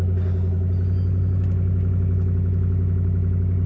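2010 Ford Mustang's engine idling steadily, heard from inside the cabin as an even low hum.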